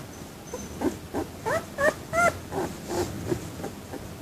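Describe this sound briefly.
Two-week-old puppy squeaking faintly.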